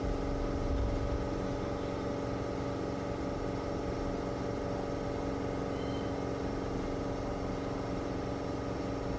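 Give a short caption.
A steady mechanical hum of a running motor, even throughout.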